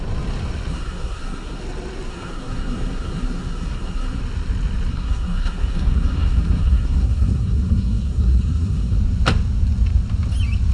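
Low, steady rumbling ambience that swells slightly over the first few seconds, with a faint click about six seconds in and a single sharp knock about nine and a half seconds in.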